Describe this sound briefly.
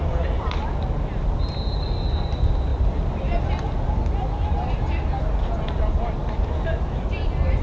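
Distant players' voices calling across the field over a steady low rumble of wind on the microphone.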